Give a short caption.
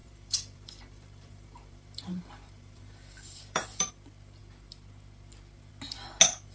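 A metal spoon clinking against a glass bowl of soup.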